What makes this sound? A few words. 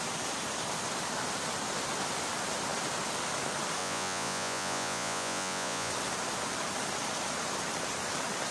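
rain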